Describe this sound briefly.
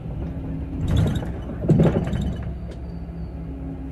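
Cabin noise of an Olectra K9 electric bus under way.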